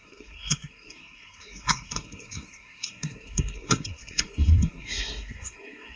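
Typing on a computer keyboard: faint, irregular key clicks, with one heavier, deeper knock about three-quarters of the way through.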